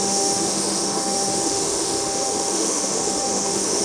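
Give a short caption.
Compressed-air blower hissing steadily, with a steady hum under it, as it blows air over wet basecoat to dry it before clear coat.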